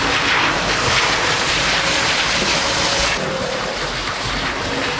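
Steady rushing outdoor ambience, like wind or distant flowing water, with a faint wavering hum; it drops slightly about three seconds in.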